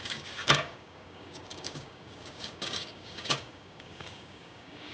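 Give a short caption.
Fingers handling soft roasted red pepper halves on a dark metal oven plate: faint, irregular taps and rustles.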